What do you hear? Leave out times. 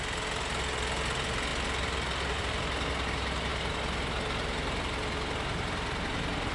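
Isuzu 4HK1 5.2-litre turbo-diesel idling steadily in a box truck.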